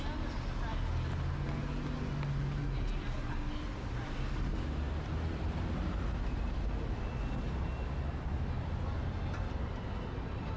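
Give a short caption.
City street traffic: car engines running and passing at an intersection, a steady low rumble, with passers-by talking.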